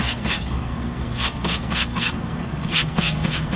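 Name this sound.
spray bottle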